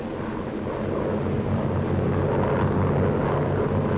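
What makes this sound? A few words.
aircraft engine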